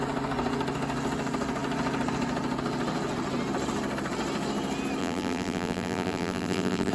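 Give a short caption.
Small helicopter flying low nearby.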